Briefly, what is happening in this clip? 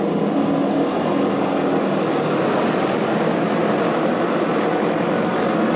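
Several auto race motorcycles racing around the track together, their engines making a loud, steady drone with no let-up.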